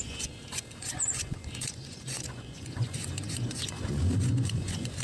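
Scattered small clicks and taps of hands working thin bamboo kite strips, string and a plastic lighter, with a low rumble that swells about three and a half seconds in.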